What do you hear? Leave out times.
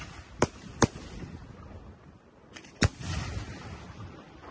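Aerial fireworks display: an irregular string of sharp bangs from bursting shells, many of them close together.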